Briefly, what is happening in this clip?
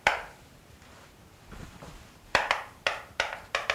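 Chalk writing on a chalkboard: rapid clicking taps and short scratches of the chalk stick, coming in dense bursts of strokes with brief pauses between them.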